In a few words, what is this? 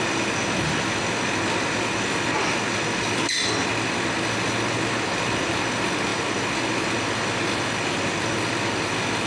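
assembly robot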